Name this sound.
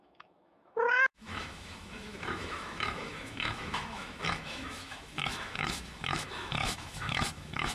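cat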